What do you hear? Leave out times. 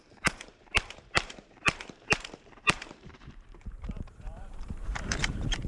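Gunfire in a timed 3-Gun stage: a shotgun fired in quick strings over a loud low rumble for the first two-thirds.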